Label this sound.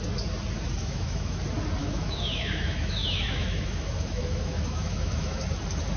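animal call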